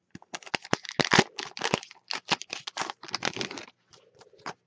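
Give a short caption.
Foil hockey card pack wrapper being torn open and crinkled by hand.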